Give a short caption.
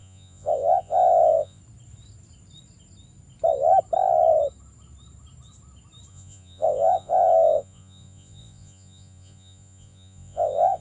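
Male spotted dove cooing.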